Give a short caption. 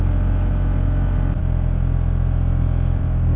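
Kubota KX040 mini excavator's diesel engine running steadily under load as the boom swings and the bucket digs out palmetto roots, with the hydraulics working.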